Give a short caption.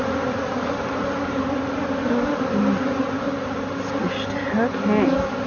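Honey bees loose from a freshly opened package, buzzing in large numbers around the hive: a steady hum of many wingbeats.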